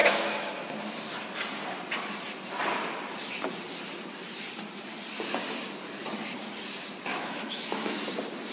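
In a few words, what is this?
chalkboard eraser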